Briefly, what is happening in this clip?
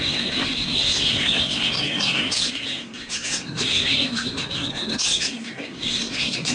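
Budgerigars squawking and chattering almost without pause, harsh raspy calls broken by a few short gaps.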